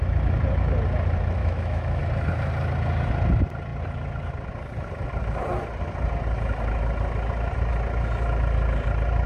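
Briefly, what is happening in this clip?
Farm tractor's engine running steadily under load as it tows a yacht on a boat trailer.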